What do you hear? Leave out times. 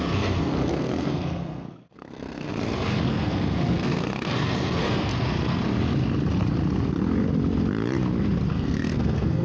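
Yamaha YFZ450 sport quad's single-cylinder four-stroke engine running hard along a dirt trail.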